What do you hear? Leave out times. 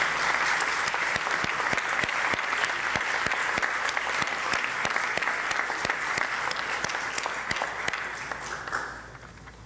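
Audience applauding steadily in a hall.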